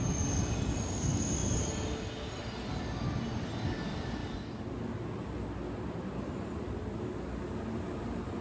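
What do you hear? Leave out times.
Electric commuter train running alongside a station platform, wheels and rails rumbling.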